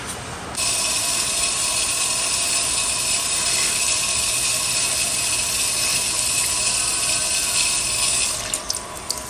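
Water running from a hose onto the gravel and soil of a potted succulent, a steady hiss that starts suddenly about half a second in and stops a little before the end, followed by a few light clicks.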